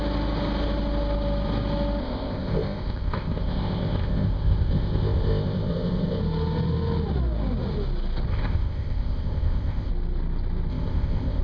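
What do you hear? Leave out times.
Boat engine running at a steady speed.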